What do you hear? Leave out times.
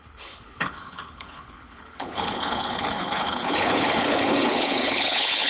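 Bench drill press boring through a hard steel pin with an 8 mm bit. First a few clicks and knocks of handling.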